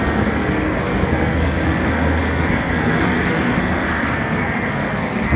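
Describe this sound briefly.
Maserati MC20's 3.0-litre Nettuno twin-turbocharged V6 idling steadily through its exhaust.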